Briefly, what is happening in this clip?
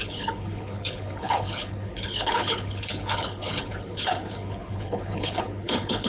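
A ladle scraping and clinking against a metal cooking pot as a thick meat curry is stirred.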